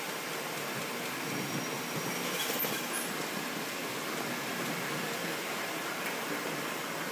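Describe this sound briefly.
Cucumber packing-line machinery running: conveyors and spinning steel sizing rollers make a steady mechanical rattle and clatter as cucumbers ride along the line.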